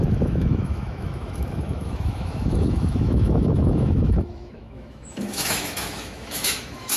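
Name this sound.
shopping cart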